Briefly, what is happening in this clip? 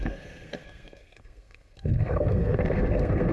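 Scuba diver breathing through a regulator underwater.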